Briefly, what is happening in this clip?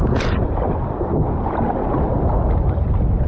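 Wind buffeting the microphone over sloshing surf water.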